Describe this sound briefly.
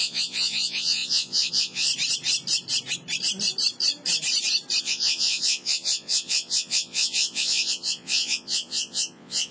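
Javan myna nestling begging for food.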